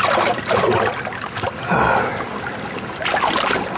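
Shallow stream water trickling, with irregular splashes as the water is stirred up.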